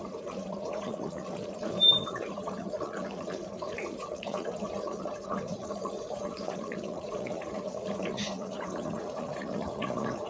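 Chicken curry in an aluminium pot being stirred with a spoon: a steady wet bubbling and sloshing with small scrapes and ticks over a faint steady hum. There is one brief high ping, the spoon striking the pot, about one and a half seconds in.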